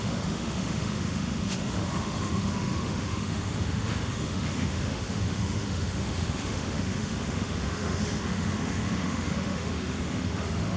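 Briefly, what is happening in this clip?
Steady low rumbling background noise with a few faint, brief clicks.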